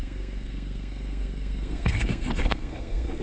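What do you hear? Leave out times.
Dirt bike engine running on a rough trail, its throttle rising and falling, with clattering from the bike over the ground.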